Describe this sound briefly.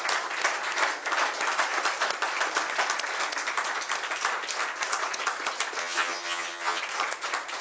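A small group of about twenty people applauding: dense, steady hand-clapping that keeps going without a break.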